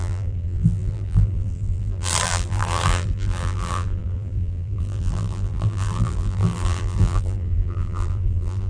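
Hands sliding and stretching pizza dough on a stone countertop: soft rubbing and brushing sounds, the loudest a brief swish about two seconds in, over a steady low hum.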